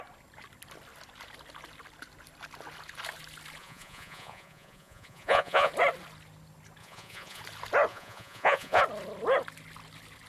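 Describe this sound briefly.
Lakeland terrier barking: about a dozen short barks in irregular groups of one to four, over a faint wash of lapping lake water.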